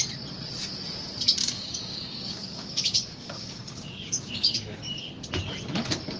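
Fischer's lovebirds chattering in short, sharp chirps, scattered irregularly a second or so apart.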